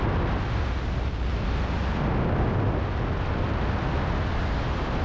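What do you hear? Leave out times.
Freefall wind blasting over a helmet-mounted GoPro's microphone: a loud, steady rush of buffeting air.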